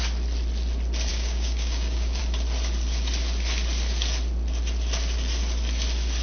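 A plastic wrapper crinkling and rustling as it is handled and pulled at, in several stretches with short pauses, over a steady low electrical hum.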